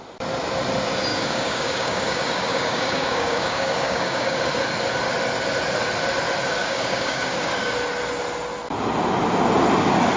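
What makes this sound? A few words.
train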